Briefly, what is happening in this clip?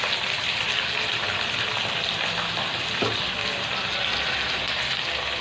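Sliced ginger and raw chicken pieces frying in hot oil in a wok.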